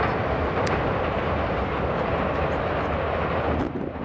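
Loud, steady rumbling noise, heaviest in the low end with a hiss above it. It dips briefly near the end.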